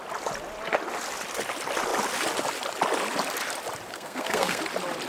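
Irregular splashing and sloshing in a shallow stream over the steady rush of flowing water.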